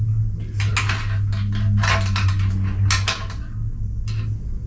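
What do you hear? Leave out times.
Clusters of light metallic clicks and clinks from hand work at the timing end of a Triumph 1.5 engine, over a steady low hum.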